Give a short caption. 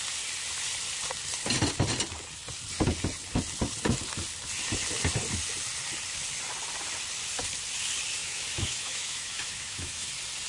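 Sliced pork belly sizzling in a hot nonstick frying pan.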